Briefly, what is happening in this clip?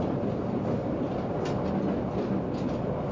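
Kintetsu electric train running, heard from inside the car: a steady rumble of wheels on the track.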